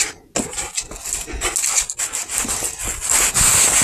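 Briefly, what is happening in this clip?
A shepherd dog and a small red dog play-fighting.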